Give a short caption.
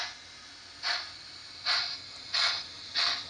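ESU LokSound V4.0 sound decoder in a Liliput BR 56 model steam locomotive playing steam exhaust chuffs through its stock loudspeaker as the locomotive pulls away.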